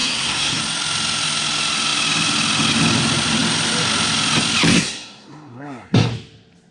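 Cordless drill running steadily for about five seconds, driving a screw into a sheet-metal duct elbow, then stopping abruptly. A sharp knock follows about a second later.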